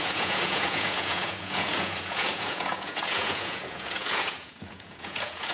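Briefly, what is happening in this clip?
Cello hung with chains of safety pins over its strings, bowed so the pins rattle and buzz against the strings and body in a noisy rasp that swells and fades, with a few sharp clicks.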